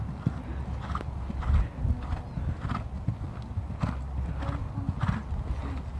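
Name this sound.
horse hooves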